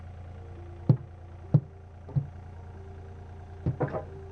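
Mini excavator engine running steadily at idle, with a handful of sharp knocks and clatters over it.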